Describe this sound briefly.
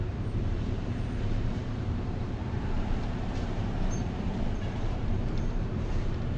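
A vehicle driving, with a steady, loud low rumble of engine and road noise.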